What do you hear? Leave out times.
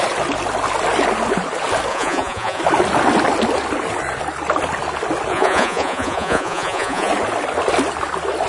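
Small river's current flowing and burbling steadily.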